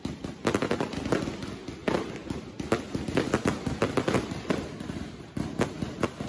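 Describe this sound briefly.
Mascletà pyrotechnics by Pirotecnia Europla.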